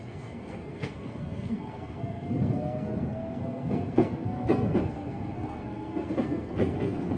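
Toyo Denki IGBT VVVF inverter of a JR 205-series motor car whining as the train accelerates: a thin tone climbs slowly in pitch from about two and a half seconds in, over the running rumble. The wheels give occasional knocks and clicks at the rail joints.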